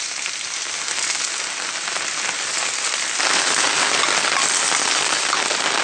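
Steady patter of rain, joined about halfway through by the louder crackling hiss of a garlic cream sauce simmering and bubbling with yabbies in a pan over a campfire, with a few small pops.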